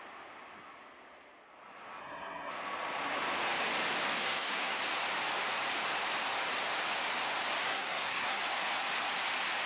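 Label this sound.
bullet train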